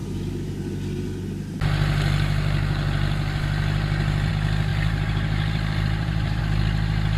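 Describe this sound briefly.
Kubota RT120 single-cylinder diesel engine of a rice-sack carrier running steadily under load as the machine moves across the field.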